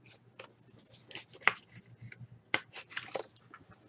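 Clear plastic card sleeve and rigid toploader rustling and scraping as a trading card is slid into them: a run of faint, irregular crinkles and scrapes, the strongest a little before and after the middle.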